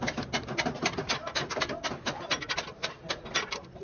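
Rapid, uneven hammering on metal, several strikes a second, over a low steady hum.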